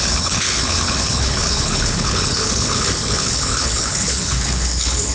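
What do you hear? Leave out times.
Battery-powered toy train's small electric motor running steadily as it rolls along a wooden track, with scattered short clicks and knocks.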